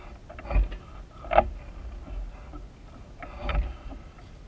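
Oars working in the oarlocks of a small wooden rowing dory: a few sharp knocks, the loudest about one and a half seconds in, over a low rumble.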